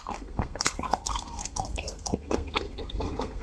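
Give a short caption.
Biting into a frozen ice cream bar with a hard mint-green coating: the shell cracks and crunches in many sharp crackles, mixed with chewing.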